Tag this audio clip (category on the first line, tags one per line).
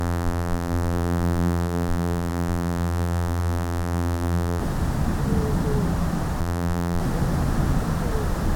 Soundscapes > Nature
alice-holt-forest
artistic-intervention
Dendrophone
nature